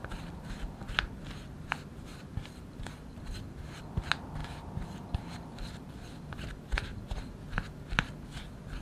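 Silicone spatula working crumbly soboro topping in a glass bowl: faint, quick scraping and rustling strokes, about three a second, with a few sharper clicks of the spatula against the glass.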